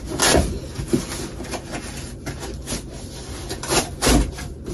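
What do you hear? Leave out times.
Cardboard shipping box being pulled open and folded flat around a fabric carrying bag: rubbing and rustling, broken by a handful of sharp cardboard knocks and cracks.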